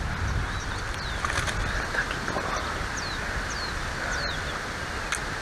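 Wind rumbling on the microphone, with a few short, falling bird chirps and a couple of sharp clicks.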